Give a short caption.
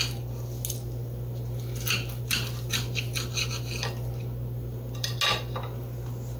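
Knife and fork clicking and scraping on a china plate while cutting a roasted cabbage steak.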